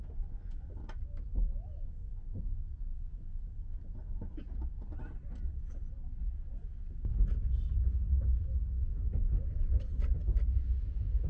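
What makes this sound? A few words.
train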